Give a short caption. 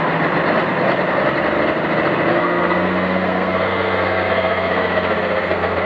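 Turbocharged diesel engine of an International 1066 pulling tractor running hard at the starting line, blowing black smoke.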